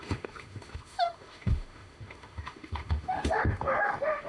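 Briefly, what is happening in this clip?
Twenty-six-day-old feral-dog puppies crowded over raw meat: one gives a short falling whine.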